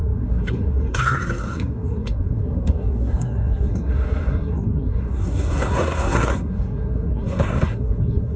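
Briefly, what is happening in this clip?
A person eating ramen, slurping noodles from a stainless steel cup in several short, hissy slurps, over a steady low background rumble.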